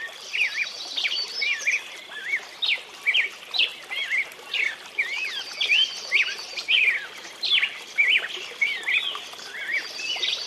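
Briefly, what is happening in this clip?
Songbirds chirping: a dense run of quick rising and falling chirps.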